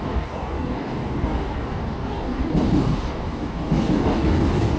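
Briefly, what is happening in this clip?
Electric train running on the tracks behind the wall.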